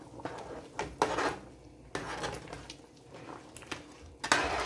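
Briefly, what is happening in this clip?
A spoon and a metal ladle stirring a pot of stew, scraping and clanking against the pot's sides in irregular knocks throughout.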